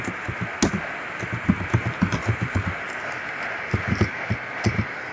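Typing on a computer keyboard: light, irregular key clicks over a faint steady hiss.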